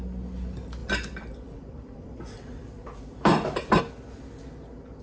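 Ceramic dinner plates clinking and knocking as food is slid from one plate onto the other and the plate is set back down: a light knock about half a second in, then two sharp clatters about half a second apart around three seconds in.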